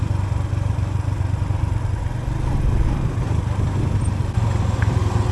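Suzuki GS150's single-cylinder four-stroke engine running steadily under way, heard from on the moving motorcycle as a continuous low hum under steady road noise.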